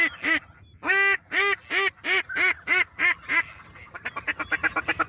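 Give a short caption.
Duck call blown by a hunter.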